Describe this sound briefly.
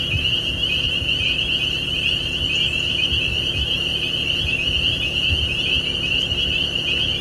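A dense chorus of calling frogs, a steady high-pitched chorus with no break.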